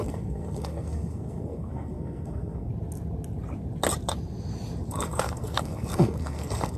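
Handling noise of fingers working a fishing line close to the microphone: scattered small clicks and crackles, with sharper ticks about four and five seconds in, over a steady low rumble.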